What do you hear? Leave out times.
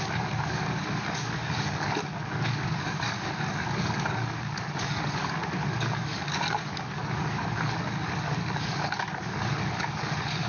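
Portable concrete mixer running steadily: its small engine drones while gravel and wet concrete churn and rattle in the turning drum. Shovelfuls of gravel scrape and clatter as they go in, making frequent short knocks.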